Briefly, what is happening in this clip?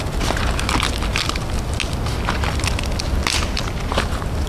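An ear of corn being husked by hand, its husks tearing and rustling with crackly snaps.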